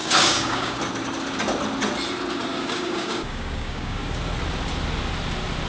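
A garage door opener raises a sectional garage door, starting with a clank and then running with a steady hum and rattle. About three seconds in, a low engine rumble takes over as a Ford Explorer SUV backs into the garage. The rumble drops off suddenly about five and a half seconds in, and a click follows near the end.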